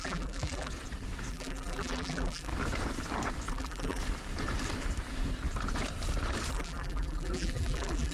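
Mountain bike descending a loose, dusty, blown-out rocky trail: tyres crunching and sliding over dirt and rock, with the bike clattering at many small irregular impacts and a steady rumble.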